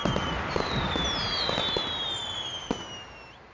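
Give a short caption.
Fireworks.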